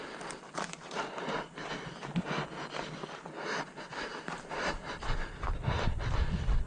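Running footsteps crunching over pine needles, twigs and dry forest floor, irregular light crackles and thuds. About five and a half seconds in, a low rumble on the head-mounted camera's microphone comes in and dominates.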